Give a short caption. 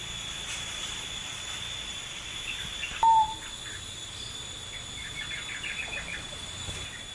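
Outdoor ambience.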